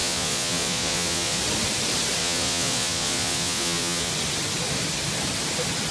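Steady rushing of a waterfall pouring into its plunge pool, an even hiss that does not change.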